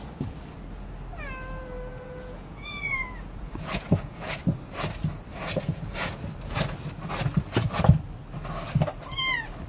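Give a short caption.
Kitten with its neck stuck in a hole, meowing in distress: about six short, high cries that fall in pitch.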